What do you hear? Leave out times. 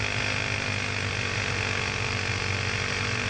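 Honda-clone single-cylinder four-stroke go-kart engine running under load at speed, heard from the driver's seat. Its pitch rises and falls gently with throttle on the straights and through the turns of the oval.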